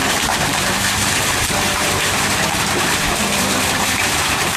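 Steady outdoor background wash with a faint, distant voice coming and going.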